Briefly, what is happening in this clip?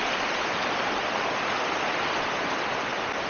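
Fast-flowing river rushing steadily over rocks and shallow rapids.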